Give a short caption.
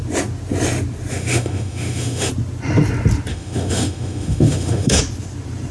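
Plastic iMac opening wheel rolling along the edge of a Late 2012 21.5-inch iMac's display, slicing through the screen adhesive: a faint run of soft scratchy crackles.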